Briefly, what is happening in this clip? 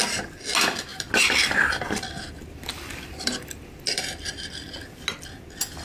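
Eating utensils clinking and scraping against a dish.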